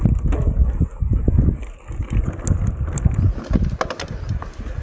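Mountain bike rolling down a rough dirt trail: a steady rumble of tyres and wind on the microphone, broken by frequent short knocks and rattles as the bike goes over bumps.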